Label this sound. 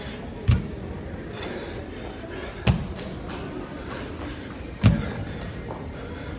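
dumbbell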